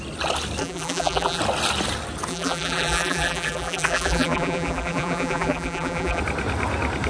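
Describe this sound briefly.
Water splashing and trickling around a small boat, with scattered splashes.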